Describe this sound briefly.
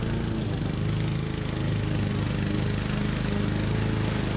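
Honda walk-behind lawn mower running in tall grass, its engine note repeatedly dipping and recovering as the blade takes on thick grass.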